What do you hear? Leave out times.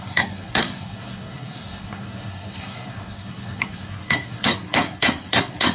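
A small hand hammer tapping on a tool set against a small wooden workpiece, in sharp, separate knocks.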